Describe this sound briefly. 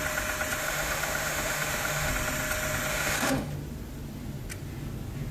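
Akai GX-7 direct-drive, closed-loop dual-capstan cassette deck transport running with a faint steady whir.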